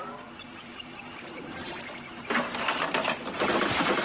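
Pinball machine in play: a fast, dense clattering from its mechanism starts about two and a half seconds in, after a rising sweep of tones fades out at the start.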